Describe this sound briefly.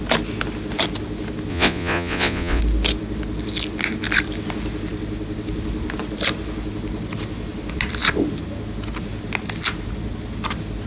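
Plastic ice cube tray clicking and crackling as it is flexed and blocks of slime are popped out of its cells, in irregular sharp snaps with a soft handling rumble now and then.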